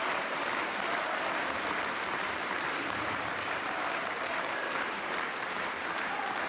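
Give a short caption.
Large arena crowd applauding steadily, a dense, even sound of many hands clapping.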